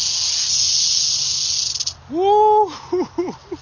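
Western diamondback rattlesnake buzzing its tail rattle, a steady high-pitched hiss given as a defensive warning, which cuts off suddenly about halfway through. A man's drawn-out vocal exclamation follows, the loudest sound, then a few short vocal sounds.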